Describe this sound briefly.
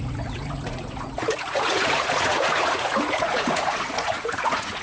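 Water splashing and sloshing as catfish thrash in a shallow concrete tank while they are scooped up with a plastic basket.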